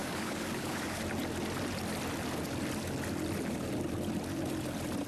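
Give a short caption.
Jet Ski engine running steadily at low speed, its jet pump churning the water.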